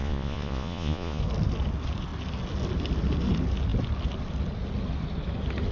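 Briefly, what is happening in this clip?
Wind buffeting a cyclist's action-camera microphone while riding: a loud, steady low rumble, with a few faint scattered ticks.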